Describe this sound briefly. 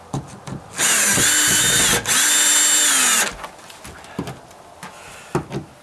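Ryobi cordless drill-driver running in repeated short bursts, its motor whining up to speed and winding down each time, as it backs screws out of an OSB panel.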